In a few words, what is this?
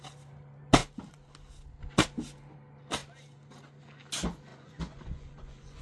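shovel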